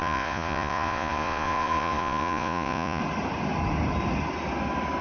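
Heavy truck's diesel engine running as it hauls a tracked excavator on a lowboy trailer, a steady drone with a high steady tone above it; the low rumble grows louder about four seconds in.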